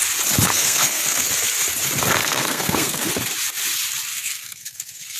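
Rice plants rustling as they are pushed aside by hand, then shallow muddy paddy water splashing and churning as a hooked snakehead thrashes among the stalks.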